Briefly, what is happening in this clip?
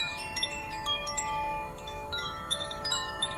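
Koshi chimes ringing: the clapper inside strikes the tuned rods again and again, leaving many overlapping sustained, shimmering tones.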